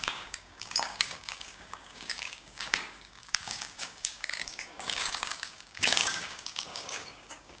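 Footsteps crunching and clinking over a floor littered with broken ceramic shards and rubble, as an uneven run of crunches with the loudest stretch about five and a half seconds in.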